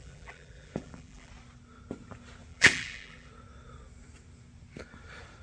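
A single sharp knock a little past halfway, with a couple of fainter clicks before it, over a faint steady hum.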